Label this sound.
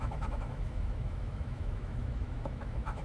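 scratch-off ticket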